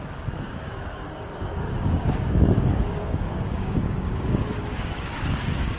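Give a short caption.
Town street ambience.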